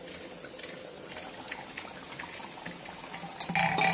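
Thick taro tamarind curry simmering in an aluminium kadai, with a steady bubbling and small pops. Near the end comes a brief loud metallic clatter as the pan's aluminium lid is handled.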